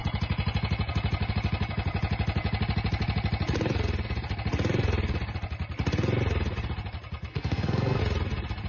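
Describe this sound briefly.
BSA WD-B40's single-cylinder four-stroke engine running through its new hand-made, sand-bent exhaust and works-style silencer.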